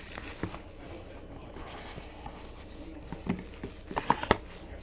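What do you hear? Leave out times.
Trading-card packaging being handled: the crinkle and rustle of a wrapper and a small cardboard box, with scattered light taps.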